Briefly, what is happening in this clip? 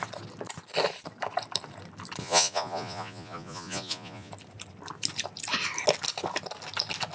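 A person eating instant noodles: slurping them up and chewing with wet, smacking mouth sounds, with irregular bites throughout.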